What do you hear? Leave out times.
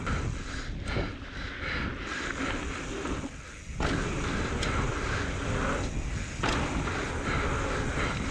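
A mountain bike rolling fast over a hard-packed dirt singletrack: steady tyre noise with knocks and rattles as the bike goes over bumps, and wind rumbling on the microphone.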